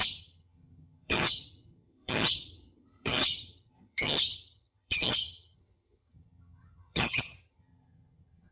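A caged lovebird calling: seven shrill, screeching calls about a second apart, the last one after a longer pause.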